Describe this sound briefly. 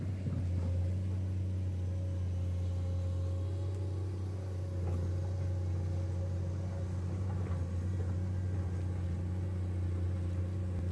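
Komatsu PC210 hydraulic excavator's six-cylinder diesel engine running steadily, with a wavering whine above its low hum.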